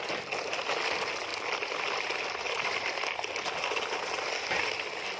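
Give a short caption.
Plastic wheels of toy dump trucks rolling over gravel: a steady crackling crunch of small stones.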